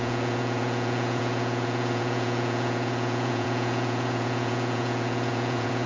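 A steady low hum made of several held tones, unchanging throughout.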